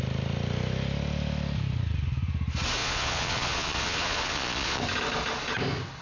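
Mahindra Mojo's single-cylinder engine running steadily for about three seconds, then a steady hiss with a few sharp metallic knocks from a tyre-changing machine working a motorcycle rear wheel.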